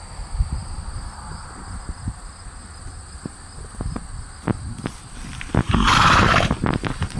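A horse gives one snort, under a second long, about five and a half seconds in. Before it, only faint scattered clicks.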